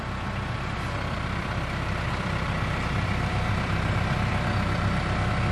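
TYM compact tractor's diesel engine running as the tractor drives off, growing gradually louder.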